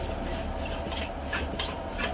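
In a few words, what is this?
wok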